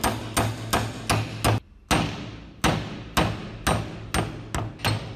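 A hammer striking a steel pin punch to drive a rusted pin out of an antique mechanical scale part. A quick series of sharp metal-on-metal blows, about three a second, with a short pause about one and a half seconds in.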